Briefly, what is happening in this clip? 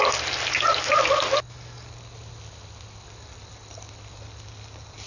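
Tofu frying in hot rapeseed oil in a wok: a dense sizzle with sharp crackles of spattering oil.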